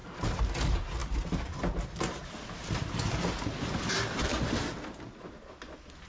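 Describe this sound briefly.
Footsteps crunching and rustling over a heap of cardboard boxes, paper and household debris, with irregular crackling, scraping and knocks.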